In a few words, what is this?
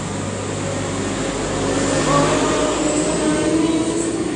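rushing noise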